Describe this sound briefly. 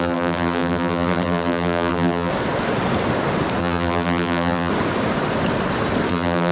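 Mountain stream rushing steadily over rocks, one even wash of water.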